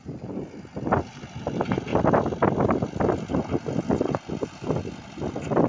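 Komatsu PC78UU mini excavator running while it works loose soil, its sound swelling and dipping unevenly.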